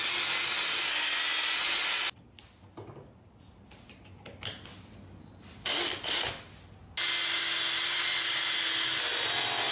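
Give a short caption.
Cordless drill, a Ryobi, spinning a nylon bristle brush wheel against a wooden tabletop edge, abrading off the old finish.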